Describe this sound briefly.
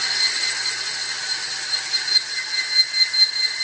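Sawmill machinery running with a steady high whine.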